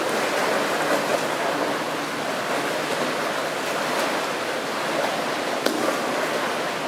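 Steady wash of water noise in a reverberant indoor pool as a whitewater kayak capsizes and is rolled back upright, with splashing and one sharp slap about five and a half seconds in.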